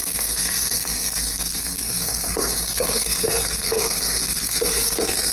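Chopped garlic sizzling in hot oil in a deep aluminium pot, with a wooden spoon stirring and scraping it; the spoon knocks against the pot several times in the second half.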